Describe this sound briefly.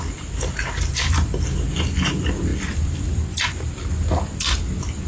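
Close-up eating sounds of a person slurping and chewing instant fried noodles: soft chewing broken by several short, sharp slurps and mouth smacks.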